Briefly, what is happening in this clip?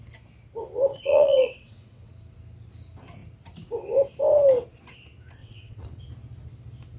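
Spotted dove (cu gáy) cooing.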